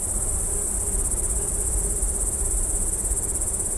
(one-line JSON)
{"title": "Rázcestie pod Bystrou, Unnamed Road, Pribylina, Slovakia - West Tatras, Slovakia: Evening on a Mountain Meadow", "date": "2019-09-13 17:32:00", "description": "Sunny autumn evening on a mountain meadow in West Tatras. Sound of crickets, few bees from nearby small beehive, few birds, wind in coniferous forest, distant creek.", "latitude": "49.14", "longitude": "19.85", "altitude": "996", "timezone": "Europe/Bratislava"}